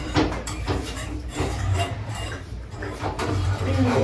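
Light knocks and clicks of plastic bottles being grabbed and bumped by a toddler, a few scattered taps, over a low steady hum.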